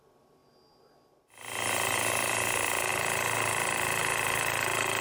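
Small lapidary trim saw cutting through a piece of picture jasper: a steady, high-pitched grinding over the motor's low hum. It starts abruptly about one and a half seconds in.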